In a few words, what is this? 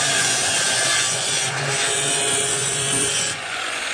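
angle grinder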